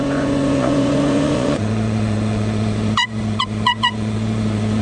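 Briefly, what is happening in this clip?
Handheld canned air horn sounded in four bursts of two to four quick blasts. Underneath, a 2003 Kawasaki ZX-6R's inline-four engine runs at low speed, its pitch stepping up and down.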